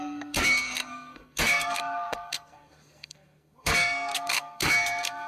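Uberti 1866 Yellowboy lever-action rifle fired four times in two pairs, each shot followed by steel targets ringing, with shorter metallic clicks of the lever action between shots.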